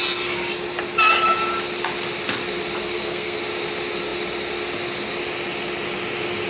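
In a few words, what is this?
table saw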